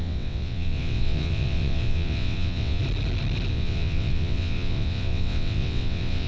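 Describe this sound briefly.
A diesel train running along the track, heard from inside the driver's cab: a loud, steady low rumble.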